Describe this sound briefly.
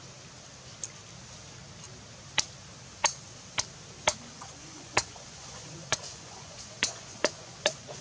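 Meat cleaver chopping through a fish on a round wooden chopping board.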